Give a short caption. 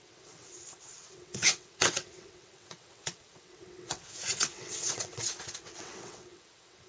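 Quarter-inch double-sided tape being pulled off its roll and pressed along the edges of a sheet of cardstock.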